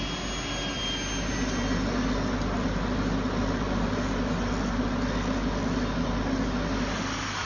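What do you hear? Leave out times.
Blacksmith's workshop.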